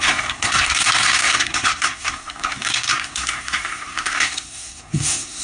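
Clear plastic protective film crackling and crinkling as it is peeled off the sticky surface of a diamond-painting canvas, loudest in the first couple of seconds. It turns to quieter rustling as hands smooth the canvas flat.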